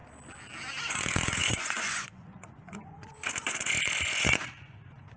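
Cordless drill driving screws through a wooden board into a wooden post, in two runs: the first builds up about half a second in and lasts under two seconds, the second comes about three and a half seconds in and lasts about a second.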